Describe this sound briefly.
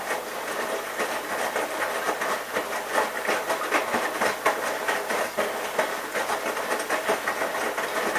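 Bosch Logixx WAS32461 washing machine drum turning through a wash tumble, the wet laundry falling and splashing inside it in a dense, irregular patter.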